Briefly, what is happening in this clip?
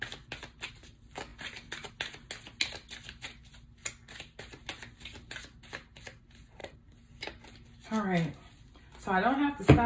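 A deck of tarot cards shuffled by hand.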